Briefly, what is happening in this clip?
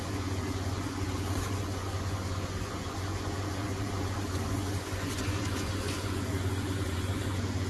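Mitsubishi Pajero's 3.0-litre V6 engine idling steadily, with an even low hum.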